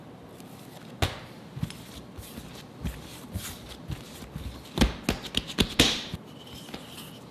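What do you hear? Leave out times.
A wooden rolling pin and hands working bread dough on a stainless steel bench.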